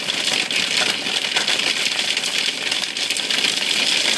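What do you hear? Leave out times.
Food processor running, blending frozen strawberries into sorbet: a steady motor whir with rapid rattling and clicking of the frozen fruit against the blade and bowl.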